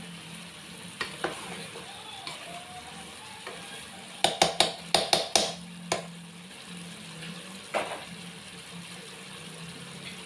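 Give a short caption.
Pork and chicken pieces sizzling as they brown in a pot, stirred and turned with a metal spatula and ladle.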